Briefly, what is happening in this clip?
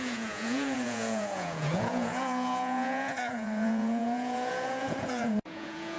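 Rally car engines at high revs, the pitch climbing and dropping again and again with gear changes as a car drives a stage.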